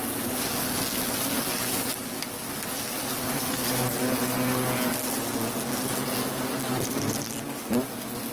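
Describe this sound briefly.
Hornets buzzing as they fly around their paper nest, a wavering wingbeat drone that rises and falls in pitch as they come and go.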